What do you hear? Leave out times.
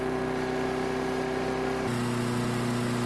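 Toro Recycler lawn mower's single-cylinder engine running steadily with honey in its crankcase in place of oil.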